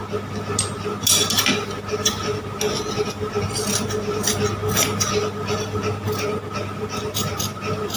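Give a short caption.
Fabric scissors snipping through cloth in a series of short sharp cuts.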